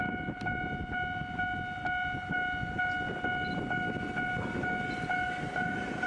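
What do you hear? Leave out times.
Japanese level-crossing warning bell ringing in a steady, regular pulse while an Ichibata Electric Railway electric train rolls slowly past, its wheels rumbling on the rails.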